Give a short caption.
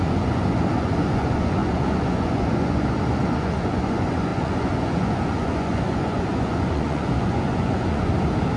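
Ocean surf breaking on a sandy beach: a steady, low rush of waves with no distinct breaks or calls standing out.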